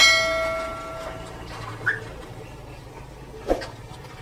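A single bell-like chime struck about three-quarters of half a second in, ringing out and fading over about a second and a half, over a low steady rumble.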